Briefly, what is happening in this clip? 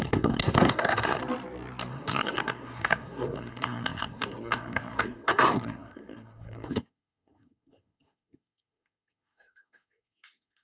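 Beyblade tops spinning and clashing in a plastic stadium: a dense rattle of sharp clacks over a spinning hum.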